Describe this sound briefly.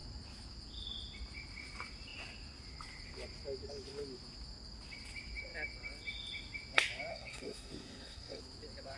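Steady high-pitched drone of forest insects.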